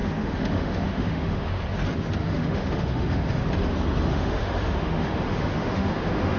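Steady, mostly low-pitched road and ride noise from inside an open-sided passenger tram cart moving along a paved road, its tyres rolling and air rushing past the open sides.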